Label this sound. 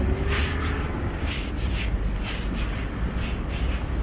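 footsteps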